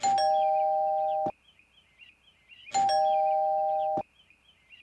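A two-tone ding-dong doorbell chime rung twice. Each time a high note is joined by a lower one, both held for about a second before cutting off suddenly.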